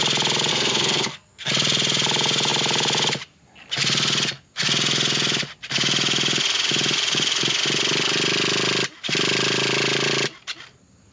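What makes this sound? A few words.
electric starter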